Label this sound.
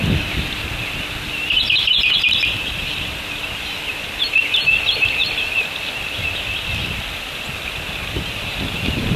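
bird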